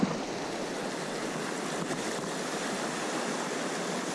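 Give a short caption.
Fast mountain-river whitewater rushing over rocks in shallow pocket water, a steady loud rush, with a few faint ticks.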